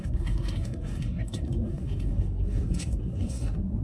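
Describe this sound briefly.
Someone eating a taco and handling food in a car: scattered small crunches, clicks and scrapes over a steady low rumble.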